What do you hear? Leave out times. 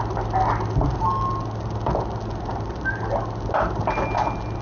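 Children moving about in a small room: scattered knocks and thumps.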